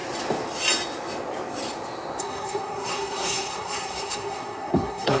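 Honda Vision scooter wheel rims knocking and clunking as they are set down and moved about on a metal workbench. There is a sharp knock right at the start, two lighter ones about half a second in, and two more close together near the end.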